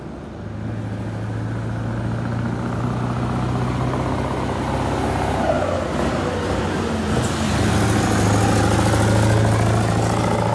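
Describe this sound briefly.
Road traffic passing.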